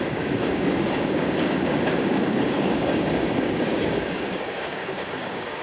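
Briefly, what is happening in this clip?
A freight train's cars rolling past at a grade crossing: the steady rumble and clatter of steel wheels on the rails.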